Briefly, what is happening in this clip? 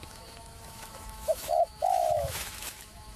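Spotted dove (tekukur) cooing.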